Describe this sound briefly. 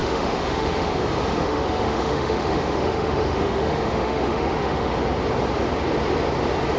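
Cargo ship passing close by: a steady low rumble from its engine and propeller, with the water churning at the stern.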